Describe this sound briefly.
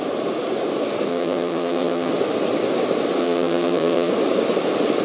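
Cessna light aircraft's piston engine and propeller droning, heard from inside the cockpit, growing gradually louder.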